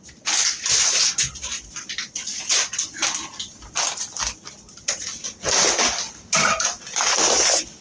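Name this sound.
aluminium foil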